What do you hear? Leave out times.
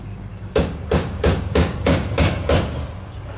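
Hammer blows on wood.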